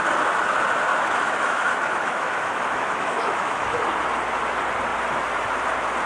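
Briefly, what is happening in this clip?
Toy electric trains running on a model railroad layout, including a self-propelled Burro crane: a steady whirring rattle of small motors and metal wheels on the track, with no breaks.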